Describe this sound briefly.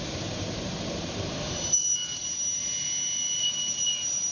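Single-head uPVC profile cutting saw running and cutting through a white uPVC window profile.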